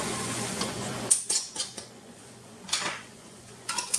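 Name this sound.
pouring liquid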